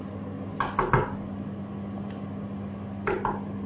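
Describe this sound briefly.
Wooden spatula knocking and scraping against a stainless steel pot and a metal baking dish while scooping and spreading bolognese meat sauce: three short clusters of clinks and taps.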